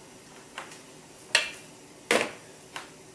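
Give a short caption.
Tableware clattering as salad is served: tongs, a glass salad bowl and plates clicking and knocking on a wooden table.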